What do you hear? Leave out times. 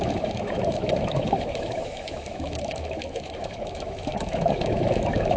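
Scuba breathing heard underwater.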